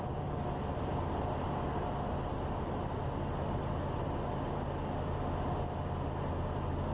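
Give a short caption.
KhAZ-30 light aircraft's piston engine and propeller running steadily in flight, a loud, even drone heard from inside the cockpit.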